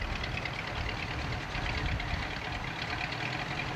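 Hot-rodded 1920s-style sedan's engine idling with a low rumble as the car rolls slowly past at walking pace.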